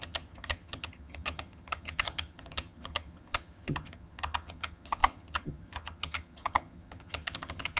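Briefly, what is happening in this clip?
Continuous fast typing on a Keychron K1 low-profile mechanical keyboard with Gateron Brown switches.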